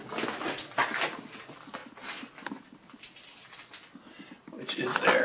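Irregular clicks and scuffs of footsteps and camera handling in a confined steel compartment, with a brief voice-like sound near the end.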